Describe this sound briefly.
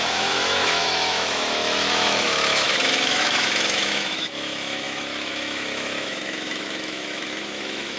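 Petrol string trimmer running and cutting grass, its engine revving up and down unevenly.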